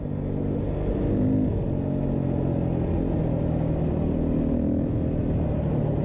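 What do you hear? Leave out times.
Beta 390 RR-S single-cylinder four-stroke dirt bike engine under way, its pitch rising and falling as the rider works the throttle and gears.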